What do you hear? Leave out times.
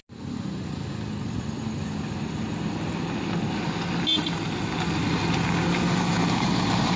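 Motor vehicle engines passing on a rough road.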